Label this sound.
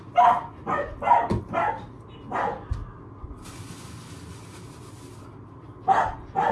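puppy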